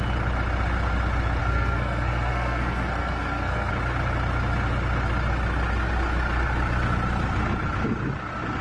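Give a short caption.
John Deere 310SC backhoe loader's diesel engine running steadily, a deep, even drone with no breaks.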